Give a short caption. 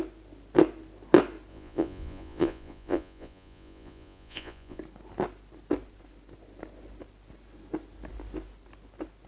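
Close-miked biting and crunchy chewing of a lump of white chalk.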